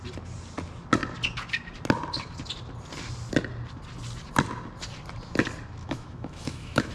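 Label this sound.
pickleball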